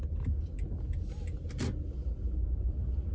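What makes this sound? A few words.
car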